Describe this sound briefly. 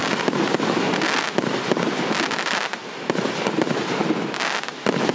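A 100-shot, 1.2-inch firework cake firing shot after shot in rapid succession, its shells bursting overhead.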